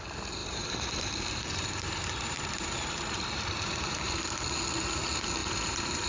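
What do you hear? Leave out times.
Three-cylinder, gear-driven live-steam model locomotive with a vertical boiler running.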